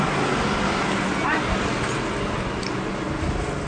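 Steady background road-traffic noise, with a brief rising chirp about one and a half seconds in.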